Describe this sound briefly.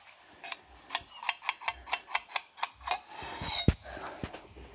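Metal knife blade tapping and scraping against a gun held close to a microphone, ASMR-style, heard played back through a screen's speaker.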